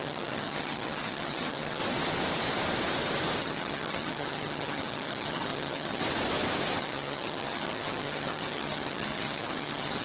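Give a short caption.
Large river rapids: high, foaming water pouring over rock ledges, a steady unbroken rush of water.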